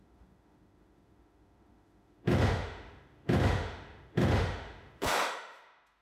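Four pistol shots from a GSG 1911 .22 rimfire pistol, fired about a second apart starting two and a half seconds in, each sharp crack followed by a short echo off the range hall.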